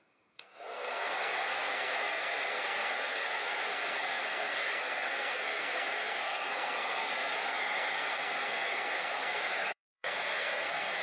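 Remington hand-held hair dryer switched on with a click, then running steadily on its low speed, hot setting, to soften the glue holding a headphone speaker driver in place. The sound cuts out for a moment near the end, then resumes.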